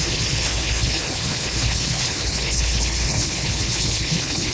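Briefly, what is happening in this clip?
Steady hiss with a low hum underneath, even throughout with no distinct sounds standing out.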